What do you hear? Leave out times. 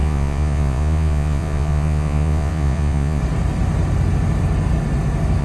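Steady low rumble and hiss of a vehicle in motion.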